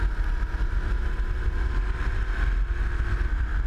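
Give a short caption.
Go-kart engine running at speed, heard from on board, its pitch rising and falling as the kart brakes and accelerates through the corners, over a heavy steady low rumble.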